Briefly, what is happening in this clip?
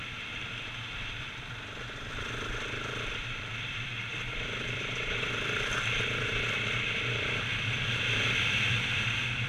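Husqvarna 701 Enduro's single-cylinder engine running steadily under way.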